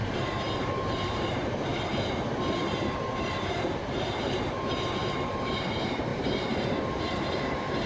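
A KAI CC 206 diesel-electric locomotive and its passenger coaches roll past close by in a steady, loud rumble of wheels on rail. Over it, the level crossing's warning alarm repeats a single tone, about a second on and a second off.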